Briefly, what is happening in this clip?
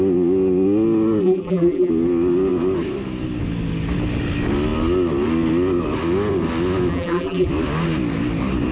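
Motocross motorcycle engines revving hard on a dirt track. The pitch rises and falls over and over as the bikes accelerate, shift and back off, and at times two engines are heard at once.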